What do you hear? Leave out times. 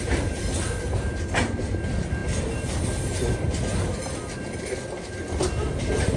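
Container wagons of a TasRail freight train rolling steadily over a level crossing, their wheels clattering over the rail joints with sharp knocks now and then.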